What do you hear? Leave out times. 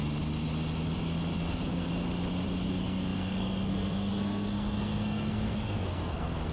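BSA Rocket 3 740 cc three-cylinder engine under way on the road.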